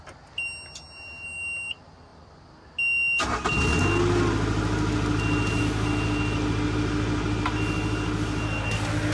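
Bobcat skid-steer loader starting up. A click as the key turns and a steady high warning beep from the cab, twice. Then the diesel engine cranks and catches about three and a half seconds in and settles into a steady idle, with short beeps still sounding now and then.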